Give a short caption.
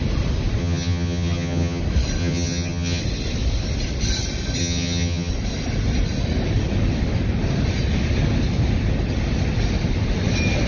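Double-stack intermodal freight train rolling past: a steady rumble of steel wheels on the rails with wheel squeal and scattered clicks over the rail joints.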